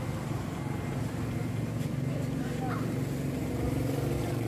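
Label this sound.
car engine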